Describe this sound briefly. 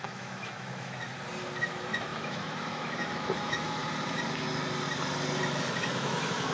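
Off-road 4x4's engine pulling hard under load, its pitch rising and falling with the throttle.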